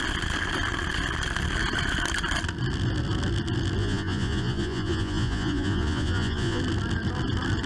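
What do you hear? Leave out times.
Model train running along its track, heard from a camera riding on it: a steady rolling rumble with a motor whine.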